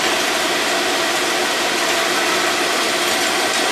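Light-rail tram running as it pulls away from a stop, heard from beside the driver's cab: a steady mix of motor hum and rolling noise with a few steady tones over it.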